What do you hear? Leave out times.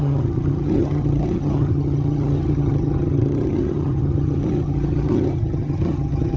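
Honda CRF250X dirt bike's four-stroke single-cylinder engine running under way, its pitch rising and falling as the throttle is worked.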